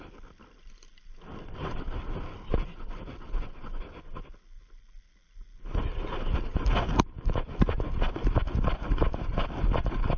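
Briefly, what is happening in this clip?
Rustling and scraping handling noise of clothing and hands rubbing against the camera's microphone while walking through bush, broken by two brief pauses.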